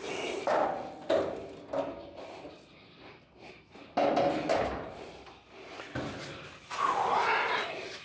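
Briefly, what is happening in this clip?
Irregular knocks, clunks and scrapes of a steel pickup bed's panels being shifted and fitted by hand.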